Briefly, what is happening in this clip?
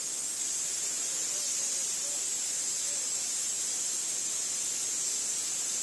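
Plasma spray gun running after ignition: a loud, steady hiss of the plasma jet.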